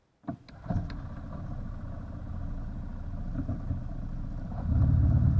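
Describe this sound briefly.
Vehicle engine running while driving over a grassy yard, picked up close by a camera mounted on the hood.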